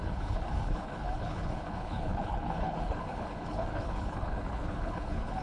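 Busy warehouse-store ambience: a steady rumble with shopping trolleys rolling and rattling over the concrete floor amid a crowd of shoppers, with a few small clicks.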